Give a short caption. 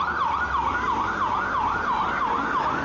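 Emergency vehicle sirens.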